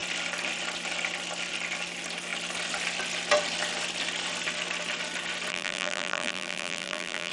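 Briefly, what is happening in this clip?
Chicken pieces frying in hot oil in a frying pan: a steady sizzling hiss that eases slightly over time, with a couple of light knocks of a wooden spoon against the pan, over a steady low hum.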